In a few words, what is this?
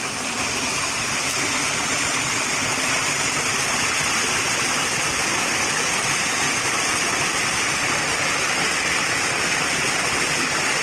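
stream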